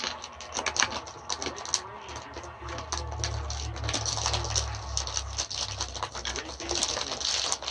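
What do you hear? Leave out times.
Dense, irregular clicking and crackling.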